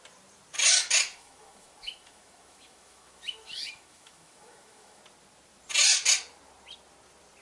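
Acorn woodpecker calling: a loud, harsh two-part call about half a second in and again about five and a half seconds in, with a few short, fainter calls in between.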